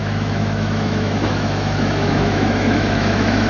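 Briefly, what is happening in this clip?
Class 52 'Western' diesel-hydraulic locomotive D1015 running under power, its twin Maybach engines making a steady deep drone that grows louder as it approaches.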